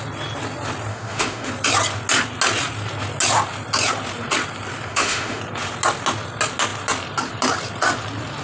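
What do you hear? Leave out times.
Potato, bitter gourd and aubergine frying in a nonstick pan, sizzling softly as a spatula stirs and scrapes them.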